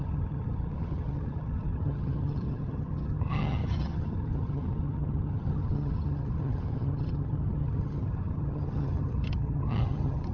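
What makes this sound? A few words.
wind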